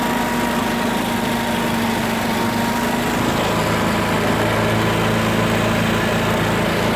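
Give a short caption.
John Deere lawn tractor's small engine running steadily under way.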